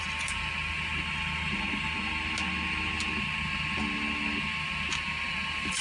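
Light clicks and taps of hard 3D-printed plastic parts being turned over and fitted together in the hands, about five in all, over a steady background hum.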